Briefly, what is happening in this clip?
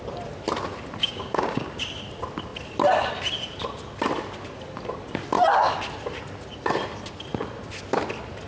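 Tennis rally on a hard court.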